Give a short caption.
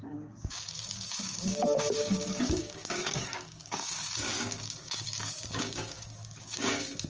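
Metal spoon stirring and scraping urad dal and cumin roasting in oil in a steel kadai, with frequent clicks and a light sizzle.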